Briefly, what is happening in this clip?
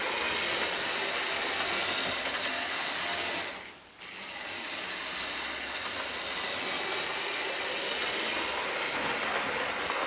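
HO-scale model locomotive running.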